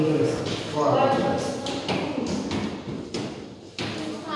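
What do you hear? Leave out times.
Indistinct voices of people talking in a large, echoing hall, with a few taps or thumps.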